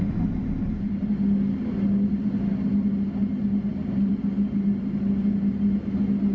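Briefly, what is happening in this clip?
Cabin noise of a Boeing 777-300ER taxiing after landing: a steady low drone from its GE90 engines at idle over a constant rushing hum.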